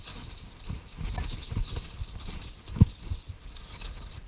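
Mountain bike rattling and knocking as it descends a rough, rocky trail: an irregular run of thuds from the wheels and frame over bumps, with one hard knock just before three seconds in.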